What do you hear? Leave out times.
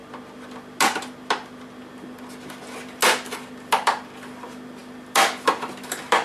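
Plastic clips of a Dell XPS L501X laptop's case clicking and snapping as the palm rest is pried loose and handled: a dozen or so irregular sharp clicks and knocks, over a faint steady hum.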